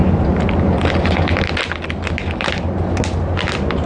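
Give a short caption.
A crinkly snack packet crackling and crumpling in the hands as it is handled and opened.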